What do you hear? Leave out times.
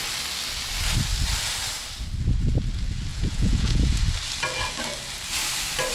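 Pork chops and zucchini slices sizzling on a Blackstone griddle's flat steel top, with a metal spatula scraping and flipping them.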